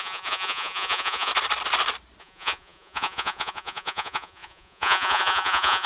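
ASMR trigger sounds: rapid, dense clicking close to the microphone, many clicks a second, in three runs with short breaks about two and four and a half seconds in.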